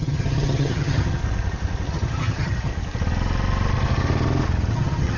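Bajaj Pulsar NS200's single-cylinder engine running as the motorcycle rides along a muddy dirt track, getting louder about three seconds in as it is given more throttle.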